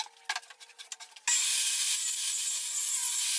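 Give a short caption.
Table saw ripping a wide wooden board.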